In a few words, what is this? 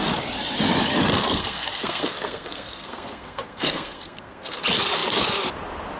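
RC car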